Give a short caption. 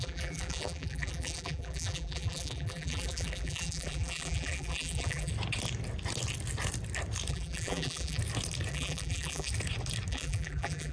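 Serval chewing and crunching a raw chicken wing: a run of irregular, sharp crunches of bone and gristle.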